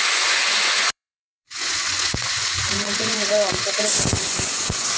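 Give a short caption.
Potato pieces with tomato and green chilli sizzling in hot oil in a kadai, stirred with a metal spatula.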